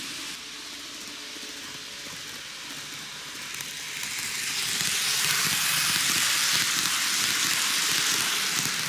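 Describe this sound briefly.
N-gauge model electric train (TOMIX 733 series 3000) running on its track: a steady hissing rattle of metal wheels on the rails with a faint motor hum.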